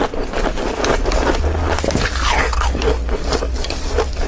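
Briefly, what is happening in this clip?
Close-up biting and chewing of foam ice: dense, irregular crunching crackles all the way through.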